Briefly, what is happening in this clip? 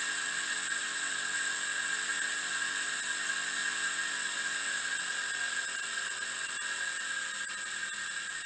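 Miniature three-cylinder steam engine running fast, with a high whine and hiss from the spinning engine and its gears.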